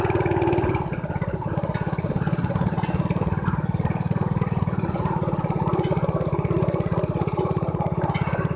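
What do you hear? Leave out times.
Mini bike's Predator 212cc single-cylinder four-stroke engine running under steady throttle while riding.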